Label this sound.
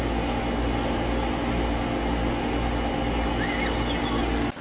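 machine hum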